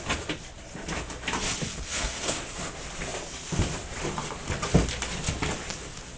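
Scattered light clicks, knocks and rustling of small gear being handled in a plastic box and toolbox.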